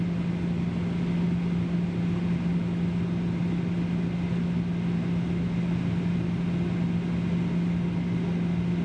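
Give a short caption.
Steady cabin noise of a Boeing 737-800 airliner on its approach.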